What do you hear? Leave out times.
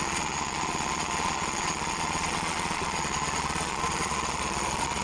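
The 9.5-horsepower engine of a Woodland Mills HM122 bandsaw sawmill running steadily.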